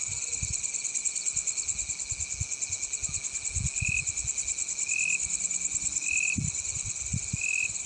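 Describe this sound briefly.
Night insect chorus: a steady high-pitched trill.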